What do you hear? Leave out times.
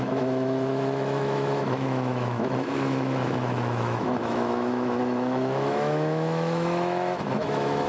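Honda CBR1000 inline-four motorcycle engine under way, heard from on the bike. Its pitch climbs as it revs and drops back suddenly, several times, over a steady rush of wind.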